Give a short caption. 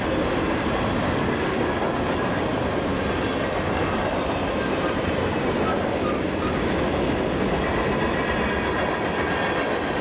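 Freight cars of a manifest train rolling past at speed: a steady rumble and clatter of steel wheels on the rails.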